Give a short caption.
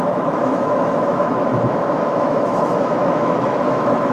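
Steady road and tyre noise inside the cabin of a 2024 Toyota RAV4 cruising at freeway speed: a constant drone with a faint steady hum running through it.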